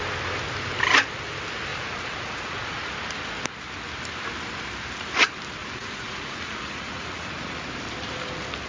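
Two quick whooshes about four seconds apart, a carp angler's throwing stick whipped through the air to fire boilies out into the lake. Rain hisses steadily underneath.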